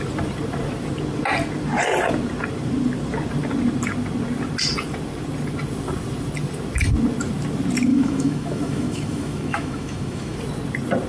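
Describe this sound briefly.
Close-up eating sounds: cooked rice soaked in milk being squished and mixed by hand in a steel plate, and soft chewing, heard as scattered wet clicks and smacks over a low steady hum.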